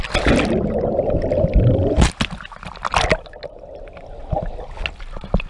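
Sea water splashing around an action camera at the surface as a person jumps in beside it, then the muffled gurgle of bubbles while the camera is under water, broken by sharp splashes about two and three seconds in.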